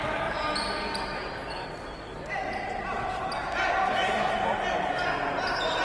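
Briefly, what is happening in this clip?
Basketball being played in a gym that echoes: a ball bouncing on the hardwood court under indistinct, overlapping voices of players and onlookers.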